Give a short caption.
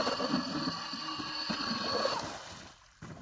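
Electric ice auger running steadily with a motor whine as it bores through lake ice.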